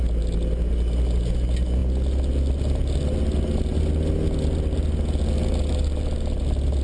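Land Rover Discovery 1's 300Tdi 2.5-litre four-cylinder turbo-diesel running as the vehicle drives along a dirt track, heard from inside the cab as a low, steady drone, its note shifting slightly around the middle.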